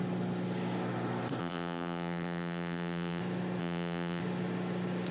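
Microwave oven running with a steady hum. A single sharp click about one and a half seconds in.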